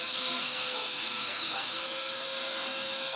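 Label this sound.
toy helicopter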